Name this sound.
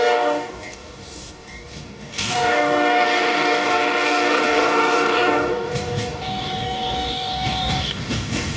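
freight train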